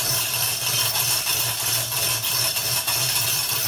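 Manual chain hoist being worked by its hand chain, the chain links rattling steadily through the hoist as it lifts an engine.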